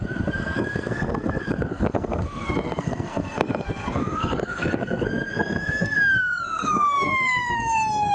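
Emergency vehicle siren on a fire department pickup truck sounding a slow wail: it rises, falls, rises again, then falls long and low before sweeping sharply back up near the end. Gusty wind rumbles on the microphone underneath.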